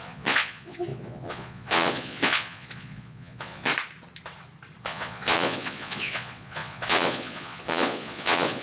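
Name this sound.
rifle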